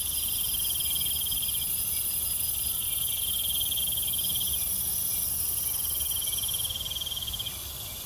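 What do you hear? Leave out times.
Insects chirping.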